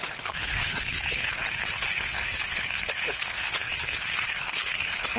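Steady rushing wind noise on the microphone with a low rumble, with the light, quick ticks of running footsteps on a paved path.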